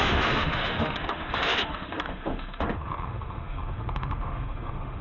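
Vehicle road and wind noise: a loud rushing noise for about two seconds, then an abrupt change to a quieter low rumble with a few scattered clicks.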